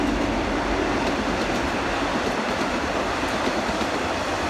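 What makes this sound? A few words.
train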